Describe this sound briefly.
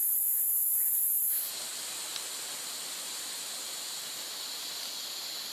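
Rainforest insect chorus: a steady, high-pitched shrill drone of many insects.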